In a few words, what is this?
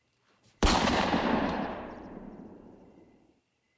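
bang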